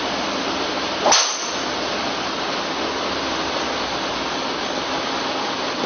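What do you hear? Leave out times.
TaylorMade Burner 9.5° driver striking a golf ball off a tee.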